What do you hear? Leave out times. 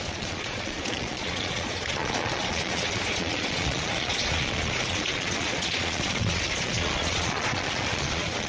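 Steady rain falling on wet pavement, with scattered drops ticking.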